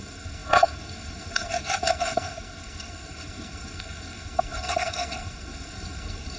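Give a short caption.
Food being prepared.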